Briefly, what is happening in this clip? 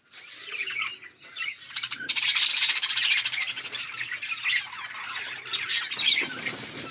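A flock of budgerigars chattering and chirping continuously, many small, busy calls overlapping at once.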